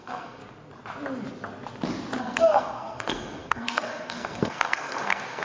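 Table tennis balls clicking irregularly off tables and bats, with the hall's reverberation and voices in the background.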